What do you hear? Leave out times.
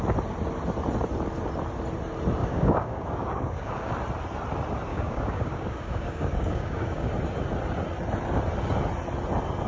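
Wind buffeting the microphone of a camera carried on a moving vehicle, over the vehicle's steady running and road noise.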